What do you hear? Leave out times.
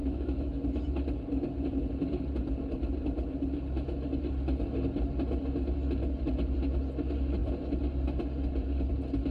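Railroad speeder (track motorcar) running steadily along the rails: its small engine and a low rumble of wheels on track, with faint short clicks throughout.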